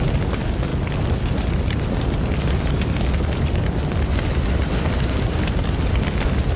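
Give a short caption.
Loud, steady rumbling noise with a hiss on top, unbroken and with no distinct events.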